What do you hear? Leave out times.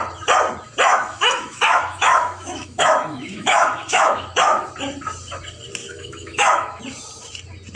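Farmyard animals calling.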